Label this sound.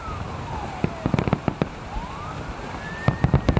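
fireworks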